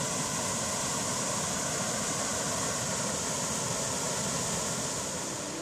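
Steady rush of water from a cascading waterfall, a dense, even hiss with most of its weight in the high range, easing slightly near the end.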